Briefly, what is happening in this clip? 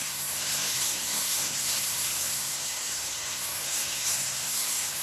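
Hose spray nozzle throwing a fine mist of water over young plants: a steady hiss.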